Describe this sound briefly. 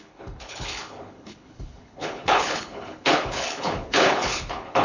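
Hand tools working bolts on a stainless steel grill-table end plate.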